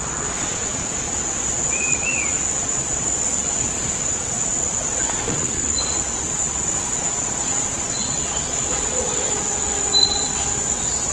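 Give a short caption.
Steady high-pitched drone of forest insects, with a few faint short chirps scattered through.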